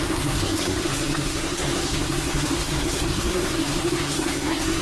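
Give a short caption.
Steady rain with many small drop ticks, over a constant low tone.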